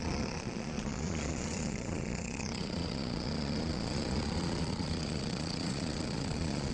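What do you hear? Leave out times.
Briggs & Stratton single-cylinder four-stroke kart engine running at race pace, heard from on board, with a hiss of spray from a wet track.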